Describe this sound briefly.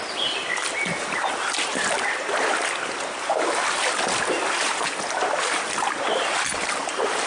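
Someone wading through a shallow stream.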